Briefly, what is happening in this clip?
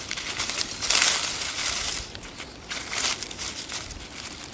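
Dry fallen leaves rustling and crackling as gloved hands brush through the leaf litter, in irregular bursts with a few sharp snaps.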